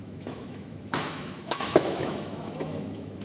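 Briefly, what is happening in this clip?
Badminton rackets hitting a shuttlecock in a doubles rally: several sharp hits at uneven intervals.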